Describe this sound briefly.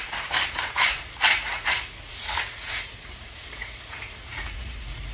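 Broccoli, onion and bell pepper sizzling in a frying pan while being stirred.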